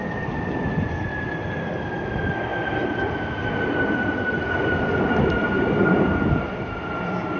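Boeing 757 jet engines at takeoff climb power overhead: a deep rumble with a high whine that slowly falls in pitch, growing louder toward the end.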